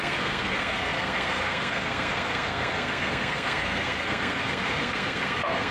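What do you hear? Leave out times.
Cat 426F2 backhoe loader's diesel engine running steadily at idle.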